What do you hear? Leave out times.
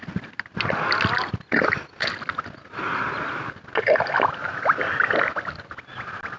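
Boots splashing and squelching through shallow water and mud in irregular steps.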